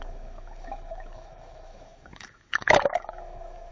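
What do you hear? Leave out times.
Muffled water rushing and gurgling around an action camera held underwater, with a steady hum throughout and several sharp knocks.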